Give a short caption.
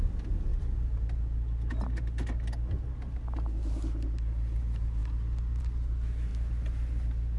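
Steady low engine hum running evenly.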